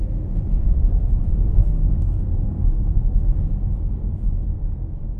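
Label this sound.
vehicle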